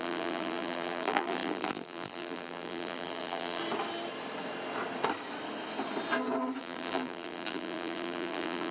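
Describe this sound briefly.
Tracked excavator working.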